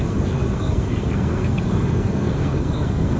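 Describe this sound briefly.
Outdoor ambience: a steady low rumbling noise.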